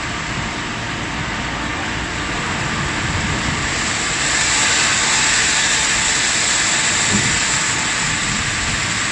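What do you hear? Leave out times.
Automatic car wash at work: rotating brushes scrubbing a car body with water spraying and splashing, a steady mechanical whirring hiss.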